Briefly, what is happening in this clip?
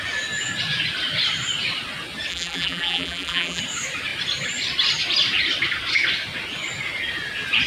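Wild birds chirping and calling over one another in a steady chorus.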